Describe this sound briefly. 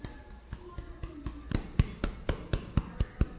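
A metal spoon scraping boiled egg through a stainless steel mesh sieve, a dense rasping rub.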